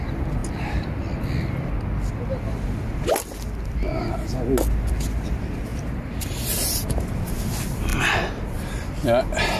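A single sharp crack about three seconds in: a 4 hybrid golf club striking a ball off a hitting mat into a practice net. Faint low mumbling follows near the end.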